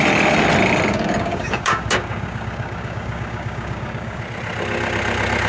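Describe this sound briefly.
Engine of a truck-mounted borewell rig running with its winch, working harder in two stretches and dropping back to a lower, steadier run after each, with a sharp clank at each drop.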